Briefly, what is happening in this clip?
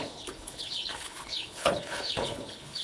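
Birds chirping throughout.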